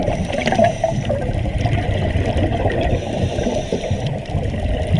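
Scuba diver's regulator exhaust bubbles heard underwater: a continuous low, muffled bubbling and rumble.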